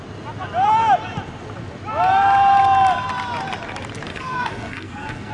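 Players shouting on a football pitch: a short call about half a second in, then a louder long held shout about one and a half seconds in, over steady ground noise.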